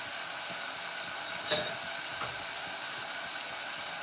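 Spiced masala with ginger-garlic paste sizzling in a saucepan on a gas burner, a steady hiss. One sharp clack comes a little under halfway through.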